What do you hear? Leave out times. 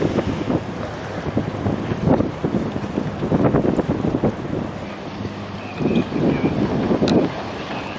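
Wind gusting on the microphone over the low, steady running of boat engines on the river.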